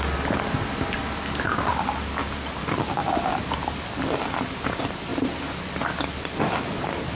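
A person chewing crunchy food with the mouth closed: faint, irregular crunches, with a sharper one right at the start.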